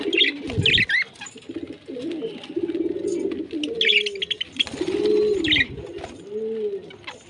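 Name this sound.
dove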